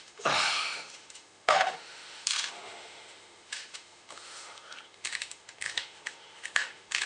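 A very hard homemade ship biscuit (hardtack) being snapped apart by hand over a stainless steel tray: a sharp crack about two seconds in. Later comes a scatter of small clicks and taps as the broken pieces are handled on the metal.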